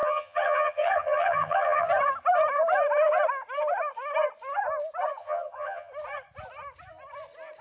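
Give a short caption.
A pack of beagles baying together on a rabbit's trail, many overlapping drawn-out bays and yelps at once, the sign of hounds in full cry on the scent.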